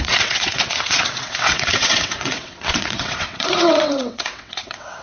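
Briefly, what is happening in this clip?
Homemade white slime being stretched, pressed and blown into bubbles: dense wet crackling and clicking.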